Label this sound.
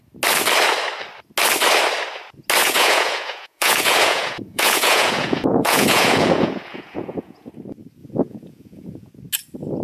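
pistol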